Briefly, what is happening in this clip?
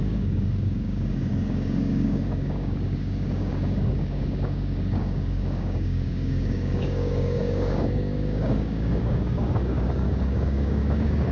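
A motor engine running steadily under wind noise on the microphone.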